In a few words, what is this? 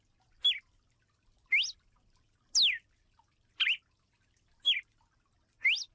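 cardinal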